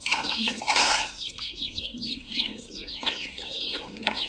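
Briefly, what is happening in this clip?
Small birds chirping continually.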